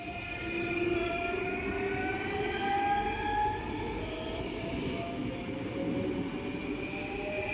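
Double-deck Regio 2N electric train running past on the rails. Its traction motors give a whine of several tones that rise slowly in pitch as the train picks up speed, over a low rumble of wheels on track.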